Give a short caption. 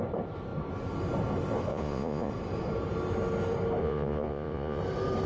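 JR West 321 series electric multiple unit running, heard from inside the KuMoHa 321 motor car with Toshiba traction equipment: steady running noise with the wheels clicking over rail joints.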